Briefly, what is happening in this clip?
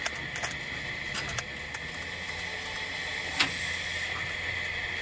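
Narrow-gauge steam locomotive 99 4511 standing with steam hissing steadily, with a faint low hum underneath. A few sharp clicks and knocks sound over it.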